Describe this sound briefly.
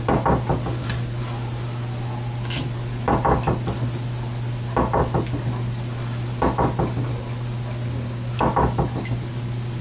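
Telescope mirror being wiped with a cotton ball under soapy water in a sink: clusters of short knocks and clicks.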